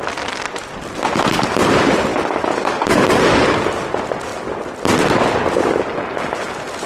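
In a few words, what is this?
firework battery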